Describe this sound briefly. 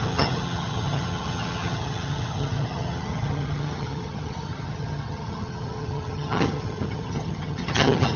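Hitachi crawler excavator's diesel engine running steadily with a hydraulic whine as it digs into hard ground.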